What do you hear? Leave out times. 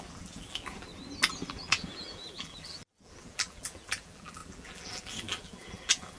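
Close-up chewing and lip-smacking: irregular wet clicks of a mouth eating grilled pork off the bone.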